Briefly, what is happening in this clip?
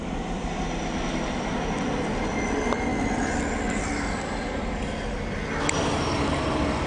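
Heavy diesel earthmoving machinery, wheel tractor scrapers and a motor grader, running while a vehicle drives across the dirt site.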